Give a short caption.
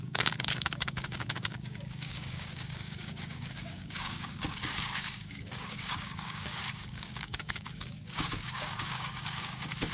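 Hands in thin plastic food-prep gloves rubbing seasoning into raw chicken in a bowl.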